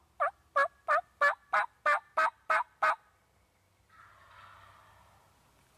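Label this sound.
turkey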